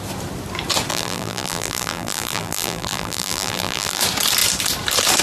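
Clear plastic packaging crinkling and rustling as it is handled, starting about half a second in and getting busier toward the end.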